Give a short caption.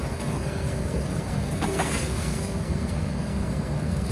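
Cat long-reach excavator running steadily while digging.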